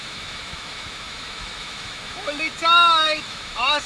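Steady rush of water pumped across an artificial surf-wave pool. About two and a half seconds in, a high voice calls out with one long, slightly falling cry, and a second short call comes near the end.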